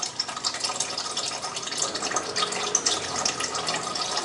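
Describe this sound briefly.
Automatic transmission fluid draining from the drain plug hole of a Mercedes 722.6 five-speed automatic gearbox's pan, splattering and dripping into a catch container.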